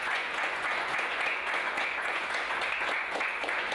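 A small group of people applauding, many hands clapping steadily.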